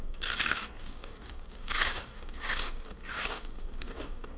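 A person biting into a fried onion ring and chewing it, the coating crunching four times: once about half a second in, then three crunches in quick succession from about two seconds in.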